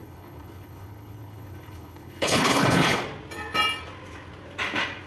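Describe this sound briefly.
Welded steel-tube frames being handled.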